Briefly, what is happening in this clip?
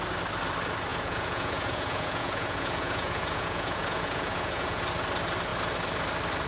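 Scania truck's diesel engine running steadily as a low drone with a few held tones above it, driving the hydraulics of its Hiab 220 C loader crane while the boom is moved.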